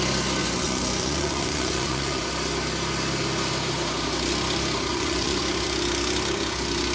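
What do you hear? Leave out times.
Small gasoline engine of a homemade remote-control snow blower running steadily under load while its auger and chute throw snow.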